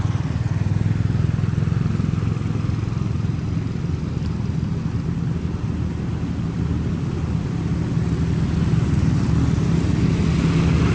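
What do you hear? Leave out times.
Road traffic: a steady low rumble of vehicles.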